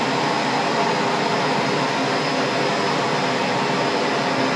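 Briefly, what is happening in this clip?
Falcon seamless circular knitting machine for leggings running: a steady, even mechanical whirr with faint steady tones in it.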